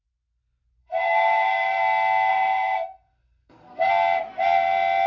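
Train horn sounding three blasts: a long one about a second in, then a short blast and another long one. Each blast is a chord of several tones, the first two sagging in pitch as they cut off. Faint background noise comes in just before the last two blasts.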